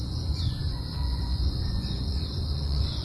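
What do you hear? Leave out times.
Steady high-pitched insect drone over a low background rumble.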